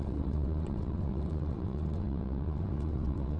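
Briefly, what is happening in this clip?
Steady low rumble of road noise inside a car moving at highway speed: tyres and engine, unchanging throughout.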